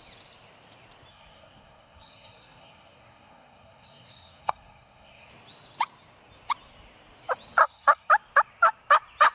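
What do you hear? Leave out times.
Wild turkey yelping.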